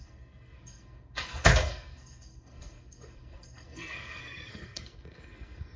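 Carpet power stretcher being handled: one loud, sharp clack about one and a half seconds in, then about a second of rustling and scraping.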